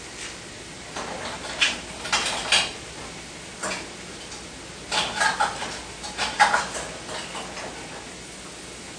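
Light clicks and clinks of canning jars, lids and metal kitchen utensils being handled: a scattering of short, sharp ticks with quiet gaps between them.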